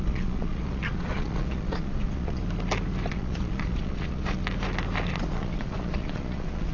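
Cat crunching dry kibble: faint, irregular crunches as it chews.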